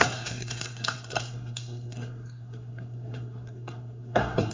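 Crisp crunching and crackling from a spicy tortilla chip and its foil pouch and cardboard box: a few sharp clicks in the first two seconds and a louder crunch about four and a half seconds in, over a low steady hum.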